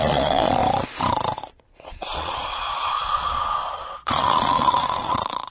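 Loud snoring: long breaths in and out one after another, starting abruptly out of dead silence.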